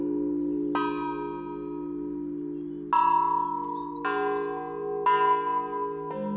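Tall metal tubes of a chime sculpture struck one after another with a beater: about five strikes, each ringing out in long, bell-like tones. The strikes sound over a lasting low ringing from the tubes already sounding, which wavers slowly; the two strikes near the middle and about two-thirds in are the loudest.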